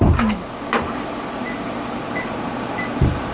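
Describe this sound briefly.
Scattered sharp clicks and knocks over a steady background noise, as a USB flash drive is fumbled against and pushed into a computer's front USB port.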